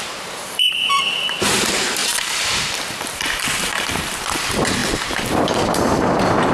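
A short high whistle blast about a second in, then the sounds of roller hockey play: inline skate wheels rolling on the rink floor and several sharp clacks of sticks and puck, the rolling noise growing louder near the end.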